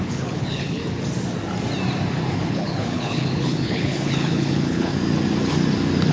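Outdoor background ambience: a steady low rumble with short, high chirps scattered through it.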